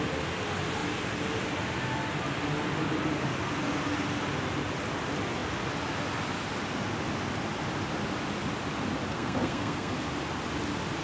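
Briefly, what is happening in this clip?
Heavy tropical rain pouring onto paved pavement and road, a steady, even hiss.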